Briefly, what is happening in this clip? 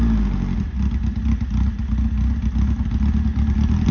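Off-road race buggy's engine revving.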